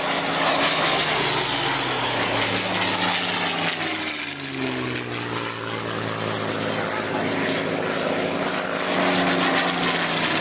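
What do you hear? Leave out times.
Piston-engined WWII fighter aircraft flying past overhead, their engines running loud.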